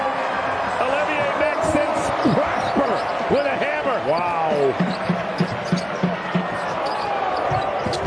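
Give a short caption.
Arena crowd noise during a live college basketball game, with a basketball dribbling on the hardwood court and sneakers squeaking on the floor.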